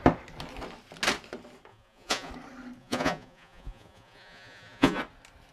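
Knocks and clunks of a VCR's metal tape-transport mechanism being handled and turned over on a workbench: about six sharp knocks, the loudest at the start and about five seconds in.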